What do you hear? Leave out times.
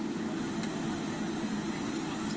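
Steady cabin drone of a Boeing 777-300 taxiing, its jet engines running at low power, heard from inside the passenger cabin.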